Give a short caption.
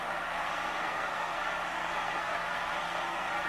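Engine of a fire truck idling: a steady, unchanging drone with a low hum underneath.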